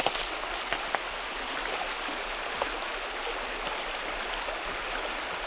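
Shallow creek rippling over stones, a steady rushing. A few sharp clicks of footsteps on loose rocks are heard in the first second or so.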